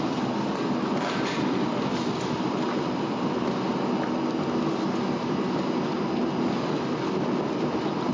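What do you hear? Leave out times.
Two-roll rubber mill running, its steel rollers kneading uncured silicone rubber and working a red colour compound into it, with a steady mechanical drone.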